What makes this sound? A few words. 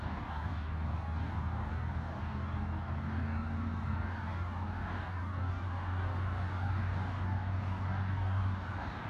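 engine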